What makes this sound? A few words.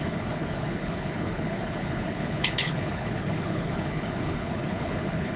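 cooking utensils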